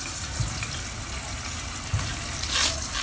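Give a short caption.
Food frying in hot oil.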